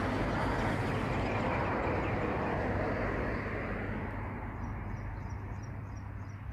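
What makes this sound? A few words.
outdoor ambience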